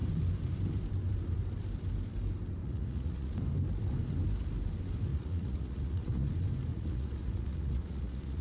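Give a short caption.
A car driving in heavy rain: a steady low rumble of the car on the wet road, with the hiss of rain over it.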